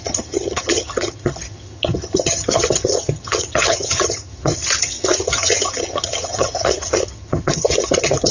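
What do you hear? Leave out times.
Wooden spoon stirring thick batter in a plastic mixing bowl, working oil into it.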